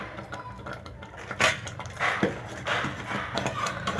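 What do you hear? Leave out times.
A metal ladle stirring thick saag in an open aluminium pressure cooker: irregular scrapes and knocks against the pot.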